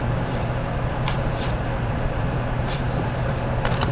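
A steady low hum, with a few short clicks and snaps from hockey trading cards being flipped through by hand.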